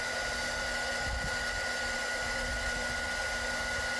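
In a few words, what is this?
heat gun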